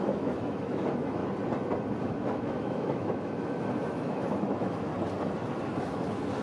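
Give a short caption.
Tosaden Kōtsū tram running along its track, heard from inside the car: a steady rumble of wheels and running gear with the clickety-clack of wheels over the rail joints.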